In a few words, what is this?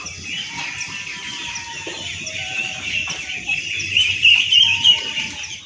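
duckling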